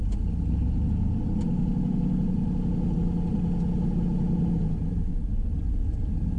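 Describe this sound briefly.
Boosted car engine heard from inside the cabin, cruising steadily.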